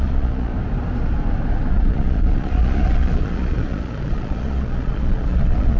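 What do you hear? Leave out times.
Street traffic passing: car and taxi engines and tyres.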